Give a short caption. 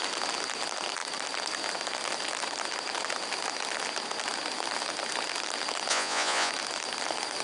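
Steady rain falling, a dense hiss thick with the pattering of individual drops close by. A thin, steady high-pitched tone sits underneath throughout.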